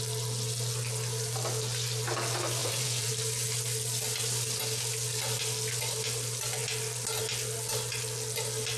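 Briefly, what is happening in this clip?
Grouper fillets searing in hot butter and oil in a stainless steel skillet, sizzling steadily.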